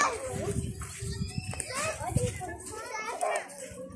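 Young children's voices calling out and chattering as they play, high-pitched with cries that rise and fall.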